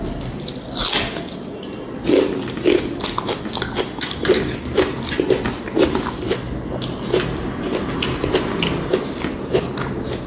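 Close-miked bite into a piece of raw red onion, a single loud crunch about half a second in, followed by steady crunchy chewing at about two chews a second.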